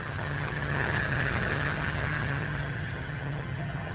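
Four-wheel-drive off-road vehicle driving past on a snow-covered track: its engine and tyres make a steady drone.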